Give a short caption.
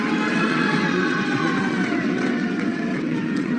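Audience cheering and applauding, a dense crowd noise with voices calling out over it.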